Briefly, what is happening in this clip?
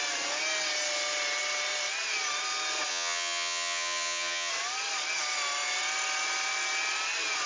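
Oregon CS1500 18-inch electric chainsaw cutting through a log, its motor whine dipping and recovering in pitch as the chain bites.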